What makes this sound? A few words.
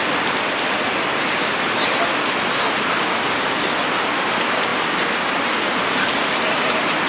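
insects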